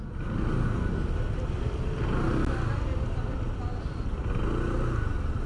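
Steady street traffic noise: vehicle engines running and tyres rolling on the road.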